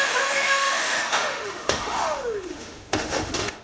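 Handheld vacuum cleaner running, then switched off about a second in, its motor winding down in a falling whine; a few sharp clicks and knocks follow.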